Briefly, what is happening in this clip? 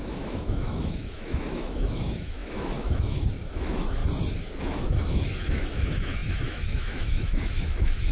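Close-miked ASMR rubbing and brushing: a small brush-like tool worked against a surface right at the microphone in quick repeated scratchy strokes, with a low rumble from the contact.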